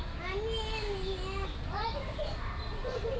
新瓦屋客家文化保存區, Zhubei City - Taiwan traditional building preservation area
Taiwan traditional building preservation area, Traffic sound, sound of the birds, Child